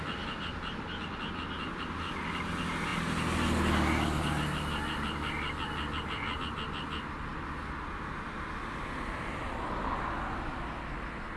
南迴公路421K, Taimali Township - Traffic and Frog sound
Beside the road, Traffic sound, Frog croak, Sound of the waves
Binaural recordings, Sony PCM D100+ Soundman OKM II
Taimali Township, Taitung County, Taiwan, 14 April